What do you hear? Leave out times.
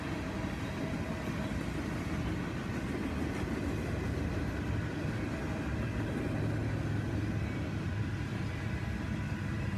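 Freight train of tank cars rolling past close by: a steady rumble of steel wheels on the rails.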